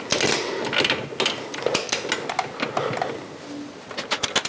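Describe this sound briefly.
Ratchet torque wrench clicking as the cylinder-head nuts of a Triumph Tiger T100 engine are tightened in stages.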